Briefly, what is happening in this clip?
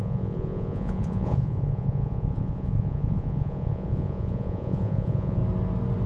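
Mercedes-AMG CLA45's turbocharged four-cylinder engine accelerating hard, heard from inside the cabin. Its pitch climbs steadily and drops suddenly at each of three upshifts.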